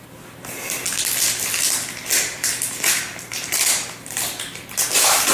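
Foil hockey card pack wrapper crinkling and tearing as a pack is opened, in a string of short, irregular rustles.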